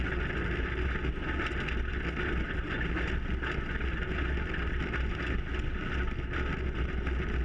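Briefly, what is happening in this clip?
Ford Raptor-based prerunner truck driving fast over desert dirt: steady engine running, tyre and road noise, and wind rushing over the microphone.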